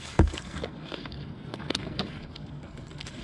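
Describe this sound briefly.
Tree climber's rope and metal climbing hardware clicking and knocking against the trunk as he handles his line.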